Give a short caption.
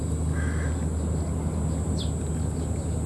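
A cat eating wet food from a plastic tray, its chewing faint under a steady low outdoor rumble.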